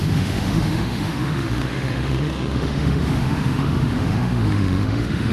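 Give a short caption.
A large pack of off-road dirt bikes riding off together, their engines merging into one loud, steady drone.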